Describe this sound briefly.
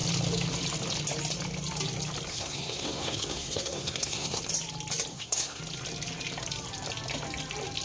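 Boiled isaw (intestines) deep-frying in hot oil in a wok. It makes a steady hissing sizzle with scattered pops and crackles, strongest just after the isaw goes in and gradually dying down.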